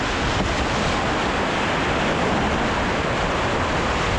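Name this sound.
river rapids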